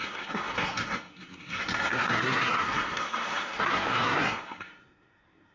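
Sacks and plastic bags being shifted and dragged about by hand, a rustling, scraping noise in surges with a few knocks, stopping about four and a half seconds in.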